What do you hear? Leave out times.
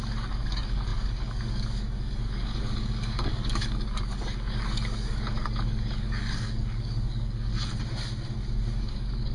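Tow vehicle's engine running steadily while reversing a boat trailer down a launch ramp, heard from inside the vehicle's cargo area, with a few short voice-like sounds over it.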